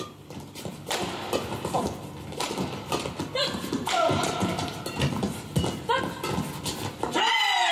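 Badminton rally: repeated sharp racket hits on the shuttlecock, short squeaks of court shoes, and players' shouts, with a loud shout near the end as the point finishes.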